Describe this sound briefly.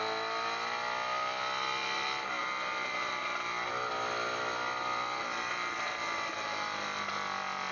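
Motorcycle engine pulling through the gears.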